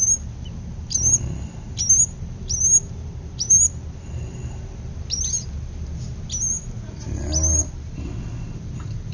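Nestling birds cheeping: short high-pitched calls that sweep upward, about nine of them, roughly one a second with a brief pause midway.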